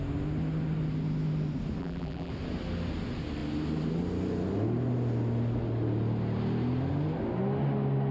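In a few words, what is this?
jet ski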